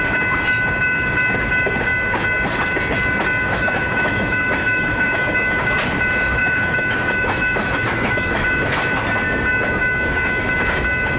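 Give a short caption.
Freight cars (boxcars, a centerbeam flatcar and tank cars) rolling steadily past at close range, their steel wheels rumbling and clicking over the rail joints. A steady high ringing tone runs over the rumble throughout.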